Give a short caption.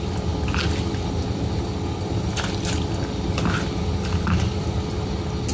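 Pot of soup boiling on the stove: a steady low rumble with scattered pops and ticks.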